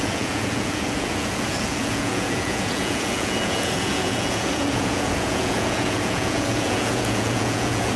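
Steady low rumble and hum of a bus terminal concourse, growing a little louder near the end.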